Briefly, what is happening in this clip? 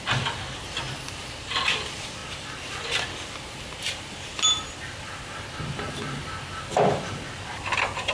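Irregular knocks and clicks of handling and work, some with a short metallic ring.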